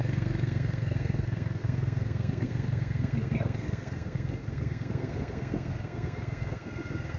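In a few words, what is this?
motor scooter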